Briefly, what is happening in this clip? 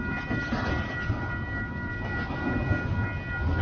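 Double-stack intermodal container well cars rolling past at close range: a steady rumble of wheels on rail, broken by irregular louder knocks and clanks. A faint steady high ringing tone runs underneath throughout.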